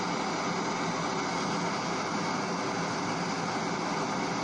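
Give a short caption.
Gas blowtorch flame roaring steadily as it heats the cylinder of a seized Briggs & Stratton engine, with penetrating oil burning in the bore to free the stuck piston and valves.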